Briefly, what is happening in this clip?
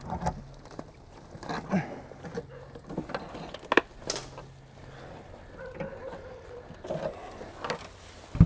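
Hand trowel digging and scraping through leaf litter and root-matted dirt around a rusted sheet-metal car panel, with scattered knocks and clunks as the panel is shifted.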